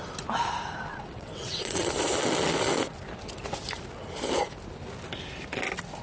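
People eating noodles with chopsticks: one loud rushing mouth sound about one and a half seconds in that lasts just over a second, two shorter ones a little later, and scattered light clicks of chopsticks and dishes.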